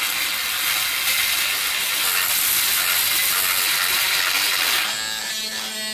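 Drill Master mini rotary tool's abrasive cut-off disc grinding against a steel nail for about five seconds, barely denting it. Then the disc comes off the nail and the tool runs free with a steady motor whine for a couple of seconds before it stops.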